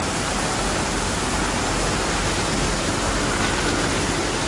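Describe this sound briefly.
Automatic tunnel car wash running, heard from outside: a steady rushing noise of water sprays and dryer blowers.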